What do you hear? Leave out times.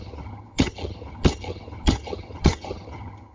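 Intratec TEC-9 9mm semi-automatic pistol being fired outdoors.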